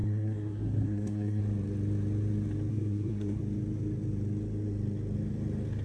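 2016 smart fortwo's rear-mounted three-cylinder engine idling steadily, its pitch holding even.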